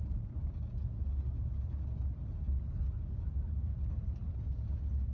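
Steady low road rumble of a tour coach travelling at speed, heard from inside the passenger cabin.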